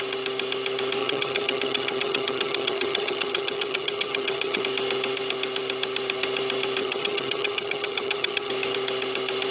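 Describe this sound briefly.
Dux elkino 900 children's film projector running: a steady motor hum with a fast, even ticking from the film transport.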